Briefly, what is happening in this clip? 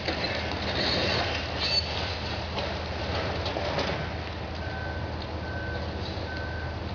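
Ultra-high-reach demolition excavators working on a concrete building: diesel engines running steadily under the grinding, crunching and clattering of concrete and steel being pulled down, with brief metal squeals.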